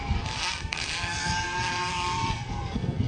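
RCMK 30cc two-stroke engine of a 1/5-scale King Motors Baja gas RC buggy revving in short throttle blips, then held at a steady higher pitch for about a second and a half before dropping back, with another quick blip near the end. The throttle response is a little weird.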